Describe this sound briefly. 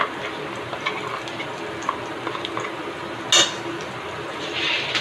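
Butter melting in a hot nonstick wok with a faint, steady sizzle, under scattered clinks and knocks of kitchenware.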